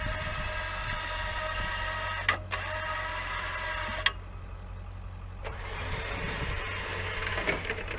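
Tow truck's winch whining steadily as it hauls a tipped-over mini excavator upright, over the steady low hum of the truck's engine. The whine stops about three and a half seconds in, and a rougher, noisier mechanical sound follows for a few seconds.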